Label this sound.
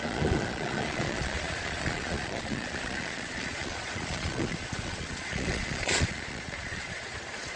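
hail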